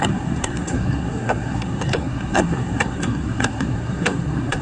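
Fresh broccoli florets being snapped off the stalk by hand: a dozen or so crisp snaps at irregular intervals, over a low steady rumble.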